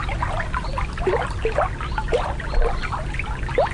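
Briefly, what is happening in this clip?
Water gently lapping and trickling at the water's edge: a continuous patter of many small gurgles and splashes.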